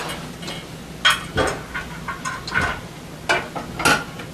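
Sharp metal clicks and clinks from a cinema seat's metal leg standard and its bolts as they are handled and fitted together. There are about five separate clicks, the loudest near the end.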